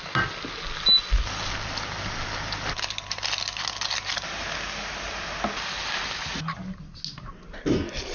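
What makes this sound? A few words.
plastic packet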